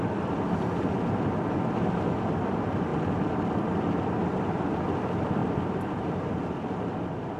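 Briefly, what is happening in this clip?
Wind blowing across the microphone in an open field.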